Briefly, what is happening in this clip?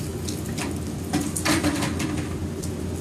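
Ice water dumped from a plastic container splashing over a person and onto the ground.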